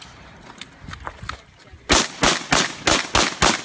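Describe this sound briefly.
Handgun fire at close range.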